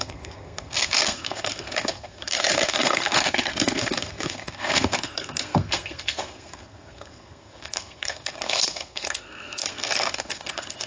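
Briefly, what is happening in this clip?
Plastic cellophane wrapper of a trading-card cello pack crinkling and tearing as gloved hands rip it open, in several bursts of sharp crackling with short pauses between.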